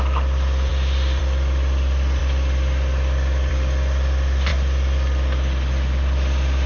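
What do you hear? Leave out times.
John Deere 1023E sub-compact tractor's three-cylinder diesel engine running steadily at working speed, with a steady whine above the low engine note.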